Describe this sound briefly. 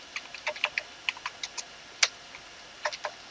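Computer keyboard being typed on.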